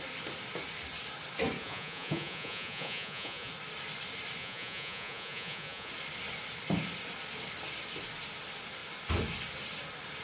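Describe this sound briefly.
Bathtub filling from a running tap, a steady rush of water, with several sharp knocks over it.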